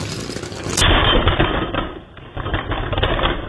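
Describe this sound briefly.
Two Beyblade Burst spinning tops, Orb Egis and Vise Leopard, clashing against each other in a plastic stadium: a fast rattle of clacks.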